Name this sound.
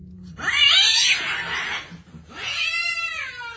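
cat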